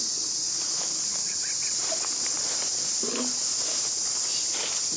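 Steady high-pitched drone of an insect chorus, with a few faint clicks and rustles and a brief low sound about three seconds in.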